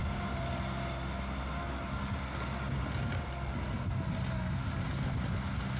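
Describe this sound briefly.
Bobcat 463 skid-steer loader's diesel engine running steadily as the machine drives and works its snow bucket.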